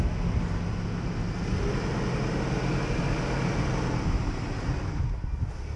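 Jeep Grand Cherokee's engine running steadily as the SUV drives slowly across a muddy, snowy slope close by; the sound turns duller about four and a half seconds in.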